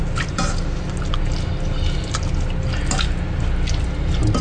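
Hand masher mashing soft cooked zucchini with butter and cream in a pot: wet squishing with scattered sharp clicks and knocks.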